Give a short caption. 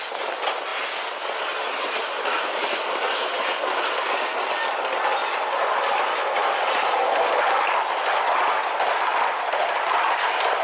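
Double-stack intermodal well cars rolling by: a steady rattling rumble of steel wheels on rail, with irregular clicks as the wheels pass over rail joints.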